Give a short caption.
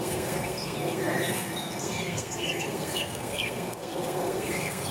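Birds chirping and calling in short repeated notes over steady outdoor background noise.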